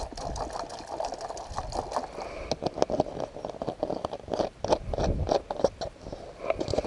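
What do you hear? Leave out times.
Plastic water bottle being handled and its screw cap twisted open.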